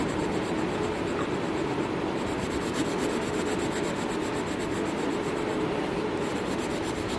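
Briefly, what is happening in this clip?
Graphite pencil scratching and rubbing on paper, shading in a drawing with steady strokes.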